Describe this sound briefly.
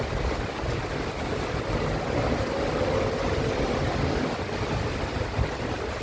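Steady hiss of rain falling, with an uneven low rumble underneath.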